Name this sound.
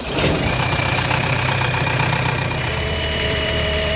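backhoe loader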